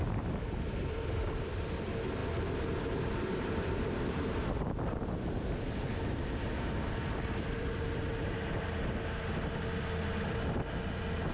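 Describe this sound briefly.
Glass-bottom tour boat under way at cruising speed: its engine runs with a steady drone and a constant hum. Wind buffets the microphone, and water rushes past in the wake.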